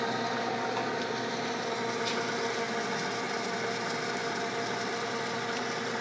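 Steady buzzing hum from a powered-up 3-axis CNC Bridgeport knee mill, holding a few fixed tones without change.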